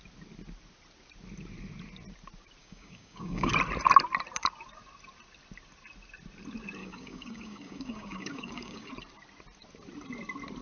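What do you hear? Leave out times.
Underwater.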